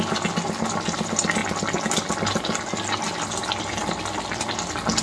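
Thick dried-fish curry boiling in a pan, many small bubbles popping over a steady low hum.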